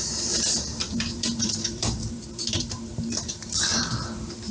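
Scattered light clicks and small knocks of hands working at the amplifier's metal chassis and clipped-on front panel, trying to free the panel. The clicks are irregular, with a few sharper ones about two seconds in and near the four-second mark.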